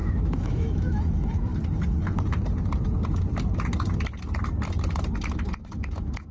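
Inside the cabin of a Boeing 737 on its landing rollout: the heavy rumble of the engines and of the wheels on the runway, easing off in steps as the aircraft slows, with a quick run of clicks and rattles growing more frequent in the second half.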